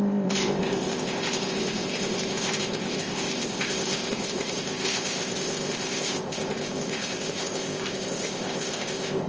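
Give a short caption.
Electric arc welding: the crackling sizzle of two tack welds joining a steel workpiece to a steel plate.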